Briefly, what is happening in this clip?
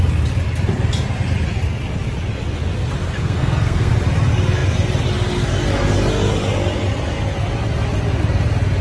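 Street ambience: a steady low rumble of passing traffic, with faint voices and small clicks in the background.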